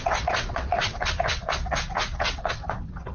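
Makeup setting spray being spritzed onto the face from a pump mist bottle: a quick run of about a dozen and a half short sprays, about five a second, stopping about three seconds in.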